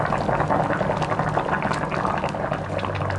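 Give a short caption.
Pot of beef broth with onion, green onion and shiitake mushrooms at a rolling boil, bubbling with many small popping crackles.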